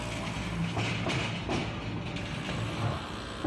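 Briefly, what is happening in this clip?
Concrete block making machine at work: irregular metal clanks and knocks from the steel frame and pallets.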